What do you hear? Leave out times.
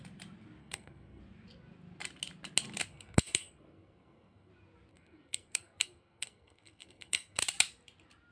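Plastic and metal Beyblade Burst parts being handled and snapped together by hand.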